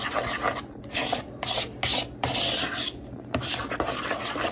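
A utensil stirring and scraping thick mayonnaise-based sauce around a bowl in a run of rasping strokes, with a few sharp clicks where it knocks the side of the bowl.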